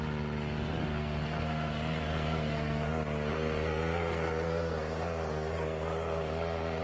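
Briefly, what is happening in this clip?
3 hp two-stroke engine of a mini rotary tiller running continuously while its tines churn the soil, its pitch wavering now and then under the load of tilling.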